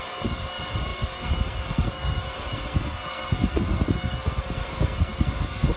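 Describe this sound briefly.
Antminer S9 Bitcoin miner's 120 mm cooling fans running at full speed, a steady whine of several fixed tones.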